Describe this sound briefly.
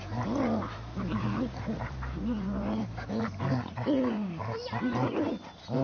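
Greater Swiss Mountain Dog puppy play-growling at its mother in a rapid string of short growls that rise and fall in pitch, while the two tug at a toy.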